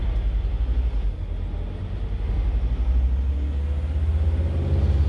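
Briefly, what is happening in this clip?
Scania DC9 five-cylinder diesel of a city bus pulling hard after a kickdown through its ZF six-speed automatic.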